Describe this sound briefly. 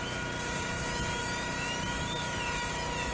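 Engine-driven smoke ventilation fan running steadily, used to clear smoke from the building. It gives a constant whine of several steady tones.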